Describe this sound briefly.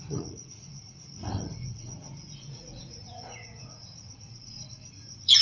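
Crickets chirping in a steady high-pitched trill.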